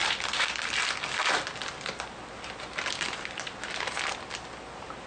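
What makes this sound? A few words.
card pack wrapper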